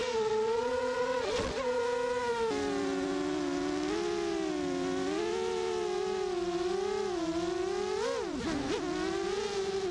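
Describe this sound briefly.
Sunnysky brushless motors and propellers of an FPV racing quadcopter, heard from its onboard camera: a steady, loud whine whose pitch rises and falls with the throttle.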